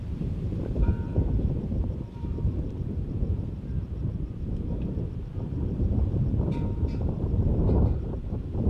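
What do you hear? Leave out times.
Heavy wind gusting against the microphone.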